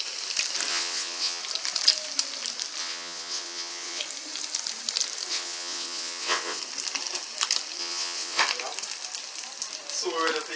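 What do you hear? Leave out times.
Chicken pieces and seasoning frying in oil in a pan: a steady crackling sizzle with several sharper pops spread through it.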